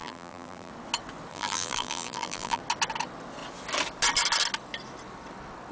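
Brass objects clinking and knocking together as they are handled: a scatter of short sharp clicks, with a denser clatter about four seconds in.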